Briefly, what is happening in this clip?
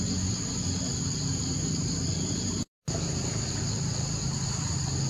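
Steady high-pitched drone of calling insects with a low steady hum underneath.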